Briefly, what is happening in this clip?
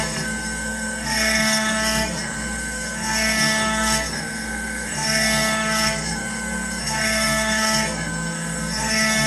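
A Chinese 6040 CNC router's spindle at 12,500 RPM milling aluminium dry with a 1/8-inch three-flute end mill on an adaptive pocketing path.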